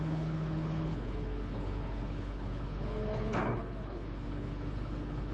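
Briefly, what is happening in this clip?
Skid steer loader engine running steadily at a low idle hum.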